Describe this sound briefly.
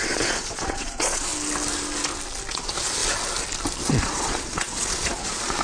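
Crackling and crinkling as crispy-crusted chicken is pulled apart by hands in plastic gloves over aluminium foil: a dense run of small crackles and clicks.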